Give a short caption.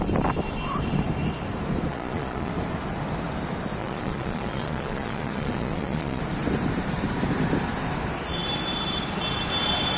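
Road traffic noise: vehicles running and passing on a road.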